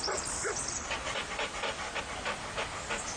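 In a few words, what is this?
dog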